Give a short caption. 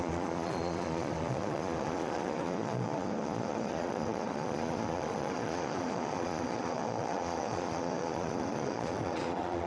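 London Underground 1972 Mk 1 tube stock train approaching and running through the station platform.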